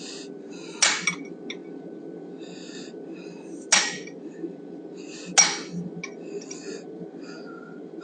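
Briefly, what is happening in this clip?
Hammer blows on a hand-held steel set tool held against a forged steel bison head.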